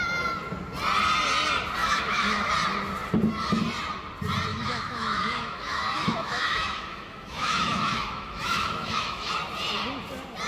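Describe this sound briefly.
A youth cheer squad shouting a cheer in unison.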